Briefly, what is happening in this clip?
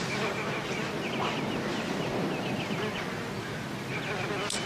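Housefly buzzing in flight, the buzz coming and going.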